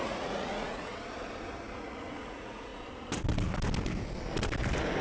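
LPG-filled balloons igniting one after another: a steady rushing noise, then from about three seconds in a rapid string of loud bangs and pops as the balloons burst into fireballs.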